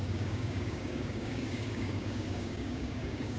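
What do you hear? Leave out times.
Long freight train of boxcars and covered hoppers rolling past on the track, a steady, continuous rumble with a low drone.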